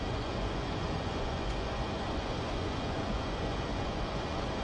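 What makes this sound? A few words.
airliner cockpit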